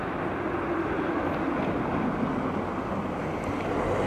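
Street ambience: a steady hum of road traffic.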